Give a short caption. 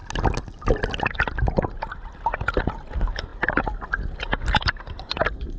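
Underwater water noise heard through a submerged camera: a steady low rumble and gurgling of water moving past as a freediver swims. Many irregular clicks and knocks run through it.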